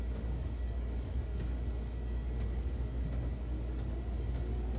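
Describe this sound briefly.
Seibu 2000 series electric train pulling away.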